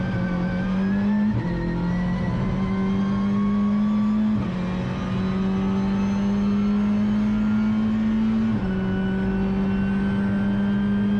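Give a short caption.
In-cabin sound of an Opel Astra TCR race car's turbocharged four-cylinder engine under full load. The pitch climbs through the upshifts in the first part, holds high on the straight.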